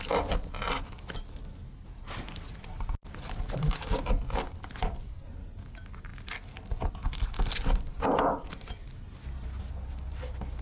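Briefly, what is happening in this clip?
A knife cutting through a pan-fried egg-and-cheese flatbread on a wooden board, its crisp crust crackling and crunching in a series of short, irregular strokes.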